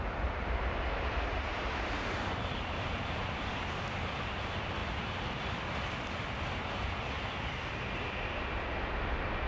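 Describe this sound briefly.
Shinkansen train going by the platform.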